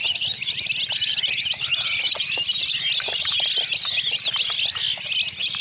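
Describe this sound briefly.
A brood of domestic chicken chicks peeping continuously, many high-pitched peeps overlapping into a steady chorus.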